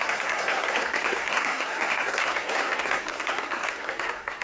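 Audience applauding: dense clapping from many hands, fading away near the end.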